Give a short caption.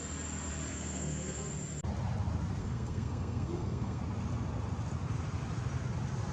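Steady high-pitched insect drone over a low rumble.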